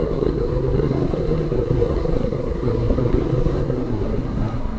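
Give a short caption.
Yamaha 689 cc parallel-twin motorcycle engine pulling steadily up a winding road, its pitch rising slowly.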